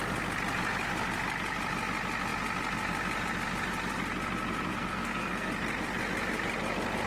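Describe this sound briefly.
Engine of a Ford E-350 bus running steadily with a moaning note, which the owner thinks may come from a front wheel sitting in a deep hole and loading the drivetrain.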